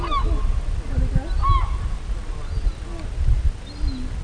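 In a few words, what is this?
goose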